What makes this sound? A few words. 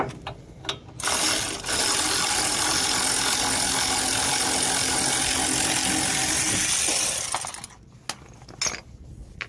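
power ratchet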